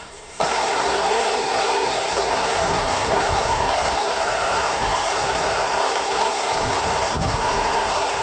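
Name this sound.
air compressor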